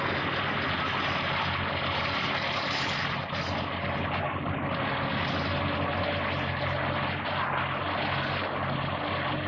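Diesel engines of demolition excavators running on site, a steady low hum that grows a little stronger about halfway through, over a broad rumble of machinery.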